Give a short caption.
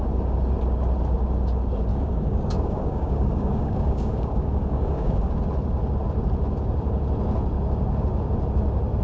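Heavy truck's diesel engine running steadily at highway cruising speed, a constant low drone mixed with tyre and wind noise.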